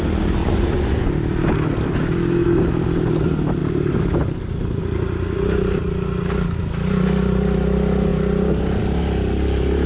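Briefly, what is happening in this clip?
Pit bike engine under way, its pitch rising and falling repeatedly as the throttle is worked, with a few brief drops where the throttle is closed.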